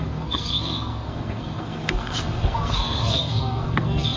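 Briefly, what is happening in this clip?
Socket wrench ratcheting and clinking on a scooter's clutch nut as the nut is worked loose, in runs of sharp clicks, with birds chirping in the background.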